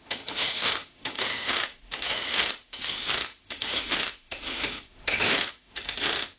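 Makita 18V cordless impact driver with a 13 mm socket hammering bolts tight, in about a dozen short bursts, each under a second.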